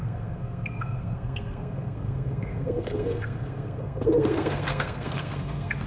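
Pigeon cooing twice, a short warbling call about halfway through and a second, louder one soon after, over a low steady hum.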